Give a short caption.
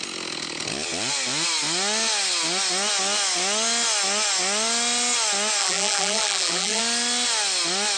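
Stihl 064 AV two-stroke chainsaw idling steadily.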